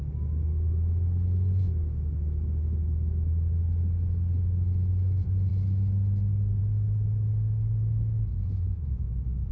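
1989 Mitsubishi Starion's turbocharged four-cylinder engine heard from inside the cabin while driving, a steady low drone under light throttle through the automatic transmission. It gets louder about half a second in and eases off near the end.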